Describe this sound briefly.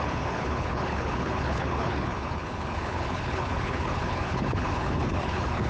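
Steady low engine rumble of coach buses and street traffic.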